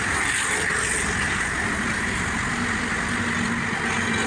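Steady rumble of road traffic and engines, with a brief hiss about half a second in.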